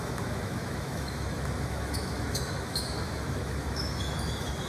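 Basketball game play in a gym: a steady low rumble of court and crowd noise, with a string of short high sneaker squeaks on the hardwood in the middle.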